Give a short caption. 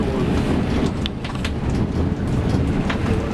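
Cabin sound of a moving Mercedes-Benz O-500M coach with a Busscar El Buss 340 body: steady engine and tyre noise on a wet road, with frequent small rattles and clicks from the bodywork.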